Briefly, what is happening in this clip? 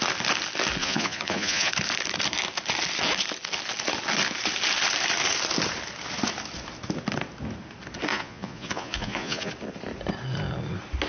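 Plastic shrink-wrap crinkling and tearing as it is peeled off a cardboard box, with light knocks of the box being handled.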